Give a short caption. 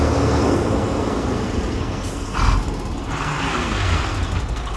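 Heavy diesel engines of earthmoving machines running under load, a steady low drone.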